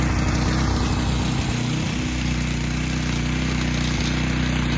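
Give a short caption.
Small petrol engine of a wing mower running with the cutting-blade clutch engaged.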